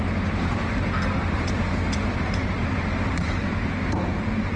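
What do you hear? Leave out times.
A knife cutting through the base of a sailfish's sail (dorsal fin), heard as scattered sharp clicks and knocks over a steady low machine hum.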